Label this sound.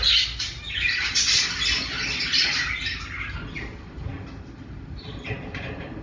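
parrotlet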